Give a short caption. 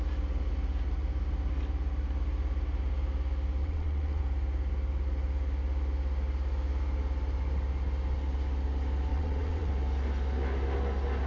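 Caterpillar AP655F asphalt paver's diesel engine running steadily, a deep constant drone.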